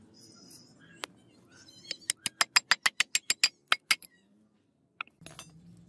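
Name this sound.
hammer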